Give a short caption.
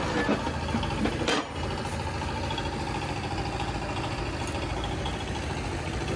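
A steady low machine rumble, slowly growing louder, with a few sharp metal knocks.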